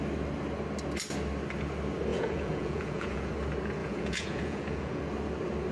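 Steady hum of an indoor range's ventilation, with two short, sharp metallic clicks, about a second in and again after four seconds, as the Hi-Point .380 pistol is handled.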